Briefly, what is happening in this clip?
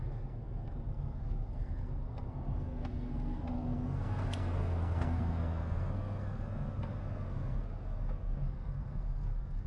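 Wind rushing over an action camera's microphone on a moving bicycle, a steady low rumble with road noise.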